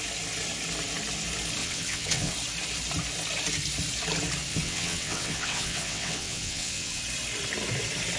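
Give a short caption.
Hands rubbing raw shell-on shrimp in a stainless steel bowl, with irregular wet squishes and clicks of shells against the metal.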